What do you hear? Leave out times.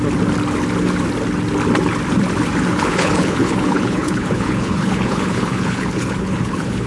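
Steady low hum of a boat's motor over the wash of water and wind.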